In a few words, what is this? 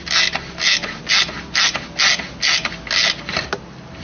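ratchet wrench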